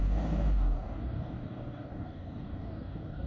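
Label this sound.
car engine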